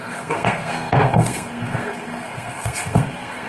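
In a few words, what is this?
kitchen utensils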